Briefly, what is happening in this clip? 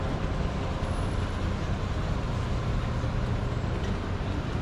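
Street traffic on a wet road.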